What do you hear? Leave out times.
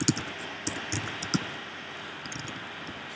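Computer keyboard being typed on: short clusters of soft key clicks with pauses between them, over a steady faint hiss.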